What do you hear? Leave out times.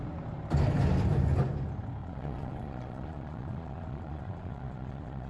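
Diesel engine of a 1986 Volvo front-loader garbage truck running steadily while it handles a steel commercial bin.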